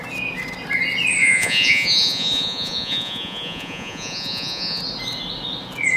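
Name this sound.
bird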